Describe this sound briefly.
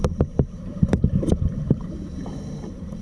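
Underwater in a swimming pool.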